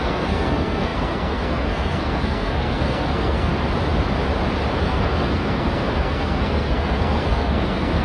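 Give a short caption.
Cross-channel ferry departing port: a steady deep rumble with water wash over it, an even noise with no siren or distinct clatter.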